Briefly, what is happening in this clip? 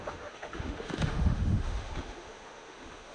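Water and small knocks around a canoe on the river, with wind buffeting a chest-mounted microphone.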